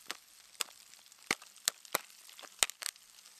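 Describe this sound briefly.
Butter Jiffy Pop popcorn popping in its foil pan over a small wood-burning stove: scattered sharp pops at irregular intervals over a steady sizzle of hot oil.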